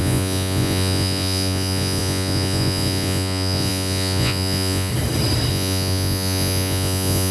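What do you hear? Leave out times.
A GE diesel locomotive's engine drones steadily under load as it climbs a grade, heard from inside the cab.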